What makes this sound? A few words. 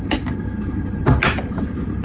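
boiling pot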